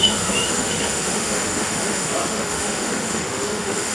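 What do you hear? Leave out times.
Steady outdoor background rumble and hiss.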